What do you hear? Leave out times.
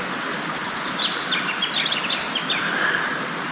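Low steady rush of a small stream flowing.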